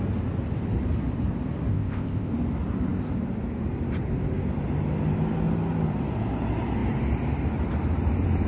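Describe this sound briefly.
City road traffic: car engines and tyres making a steady low rumble.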